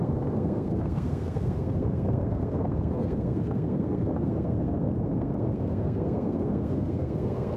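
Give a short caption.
Steady wind rumbling on the microphone over the continuous wash of ocean surf breaking on a sandy beach.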